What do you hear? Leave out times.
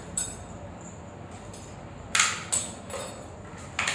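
Scattered sharp clicks and taps of golden retriever puppies' claws and paws on a hard tile floor as they play.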